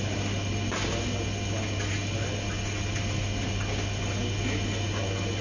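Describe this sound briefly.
Steady hum of factory machinery.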